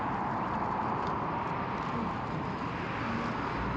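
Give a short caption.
Airbus A380's four Rolls-Royce Trent 900 turbofans running at taxi power.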